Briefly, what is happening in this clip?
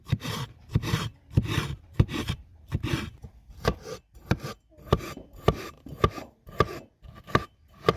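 Cleaver chopping bell peppers on a wooden cutting board.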